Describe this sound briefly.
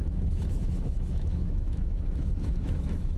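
Vehicle driving on a rough unpaved logging road: a loud, steady low rumble with constant irregular knocking and rattling from the bumps. It starts abruptly.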